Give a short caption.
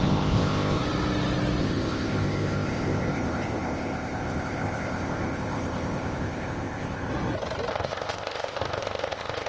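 Farm tractor's diesel engine running steadily under load in deep mud, with the engine note changing abruptly several times.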